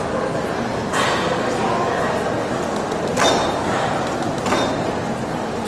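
A gymnast's feet landing on a balance beam three times, the second landing the loudest, over a steady murmur of voices echoing in a large hall.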